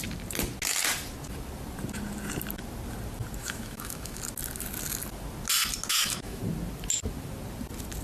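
Close-miked sounds of biting and chewing gummy candy: sharp clicks and crackles, with short hissing, crunchy bursts about half a second in and again around five and a half seconds in.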